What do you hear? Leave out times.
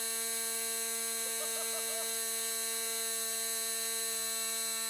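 1983 SuperTigre X25 4 cc two-stroke glow engine running on a test stand.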